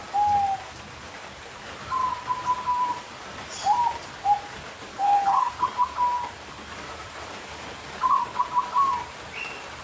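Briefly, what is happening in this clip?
Caged zebra doves (perkutut) cooing in about six short phrases of a few notes each, calling back and forth, with steady rain in the background.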